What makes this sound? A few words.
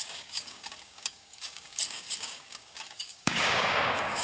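bang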